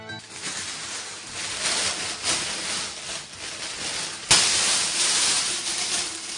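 A strange, loud hissing rush of noise, jumping suddenly louder about four seconds in and easing off near the end.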